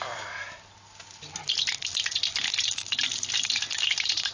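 Lump of mutton fat frying in a hot cast-iron kazan, sizzling and crackling with a dense run of fine pops that grows loud about one and a half seconds in as the fat renders.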